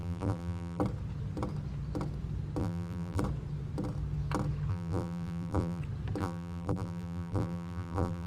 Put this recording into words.
At a wooden cottage in the small bay Kjekse. The sound of water dripping down the down spout of the house. international sound scapes - topographic field recordings and social ambiences